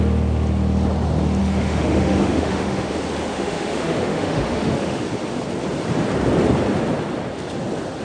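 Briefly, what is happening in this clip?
Ocean waves washing ashore.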